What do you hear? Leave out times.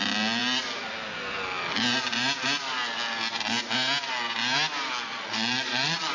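Yamaha YZ85 two-stroke dirt bike engine revved in quick repeated blips, its pitch climbing and dropping with each twist of the throttle while the bike is held in a wheelie. The rider nearby calls the two-stroke boggy.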